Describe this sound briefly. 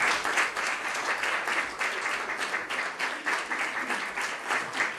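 Audience applauding: a moment of quiet room.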